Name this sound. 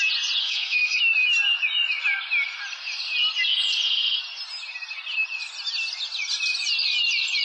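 birds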